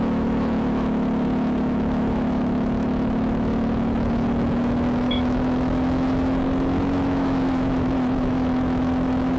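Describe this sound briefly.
Briggs & Stratton LO206 four-stroke single-cylinder kart engine running hard at race speed, heard close up from the driver's seat.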